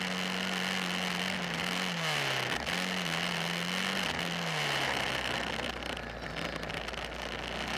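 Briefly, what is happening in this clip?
Kawasaki Brute Force 650 ATV's V-twin engine under way on a dirt track, its note holding steady for long stretches and dropping and climbing back several times as the throttle is let off and reopened around the jumps.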